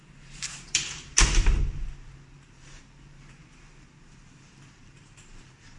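Apartment entrance door being opened: two sharp latch and handle clicks, then a heavy thud about a second in as the door swings through, followed by faint room hum.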